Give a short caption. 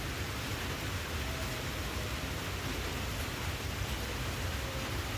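Steady hissing background noise with a low rumble underneath, unchanging throughout.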